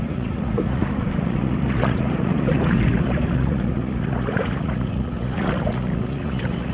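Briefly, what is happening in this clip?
Wind buffeting the microphone and choppy lake water, over a steady low hum, with scattered light clicks and splashes.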